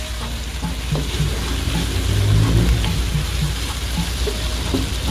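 Pork belly pieces sizzling with garlic and onion in a nonstick pan while a wooden spatula stirs and scrapes them, with small irregular knocks of the spatula against the pan. This is the sauté stage, the meat being seared with the aromatics before the braising liquid goes in.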